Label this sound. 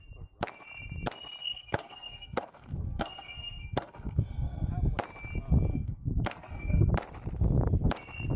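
pistol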